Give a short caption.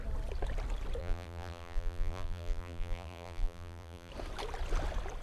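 Wind rumbling on the microphone and choppy lake water lapping against a small boat, with scattered light clicks.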